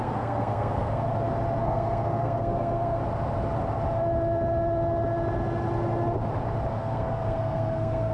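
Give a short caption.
Car engine running at low revs on part throttle, its note rising slowly as speed builds.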